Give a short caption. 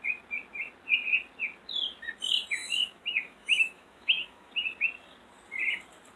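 Small songbirds chirping and calling almost without pause, a steady stream of short, high, varied notes.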